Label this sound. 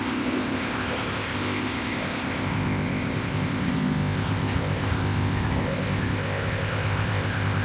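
excavator engine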